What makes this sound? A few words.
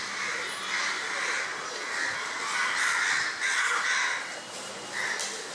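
bird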